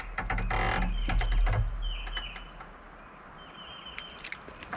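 Handling noise from a freshly caught bream being taken off the hook by hand: scattered clicks and a short rustling flurry about a second in.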